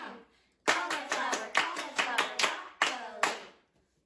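Several people clapping their hands in time together, about four to five claps a second, keeping the beat for a chanted word pattern. One clap comes at the start, then a short pause, and the steady run of claps stops shortly before the end.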